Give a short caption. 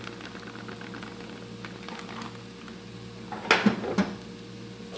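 Wooden spoon scraping and stirring chopped onion and garlic frying in oil in a nonstick pot, with a light sizzle and a steady low hum underneath.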